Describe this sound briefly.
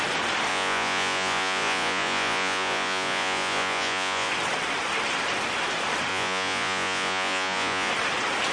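Steady rain falling on a muddy puddle and wet gravel: an even, unbroken hiss of many drops striking water and stones.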